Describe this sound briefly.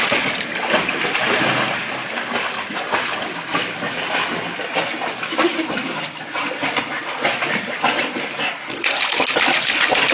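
A pit bull dog paddling through a swimming pool, its legs churning the water in rapid, steady splashing that swells into heavier splashing a few times.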